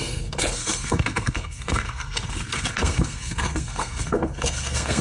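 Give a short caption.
Paper and plastic packaging rustling and crinkling as a poster is worked out of it.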